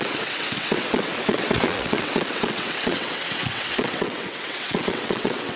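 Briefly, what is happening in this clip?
Fireworks display: aerial shells bursting and crackling stars in a dense, unbroken run of bangs and crackle.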